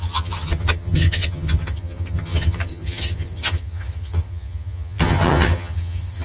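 Metal clinking and clanking as a heavy wrought iron post vise is handled on its brake-drum stand, with many quick knocks and rattles. After a quieter stretch, a single louder clunk near the end as the vise is tilted out of the drum.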